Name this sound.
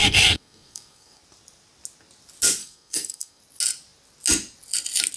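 hand saw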